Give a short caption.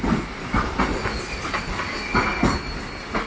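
A train running over rail joints and points, its wheels clacking in a dense, irregular series.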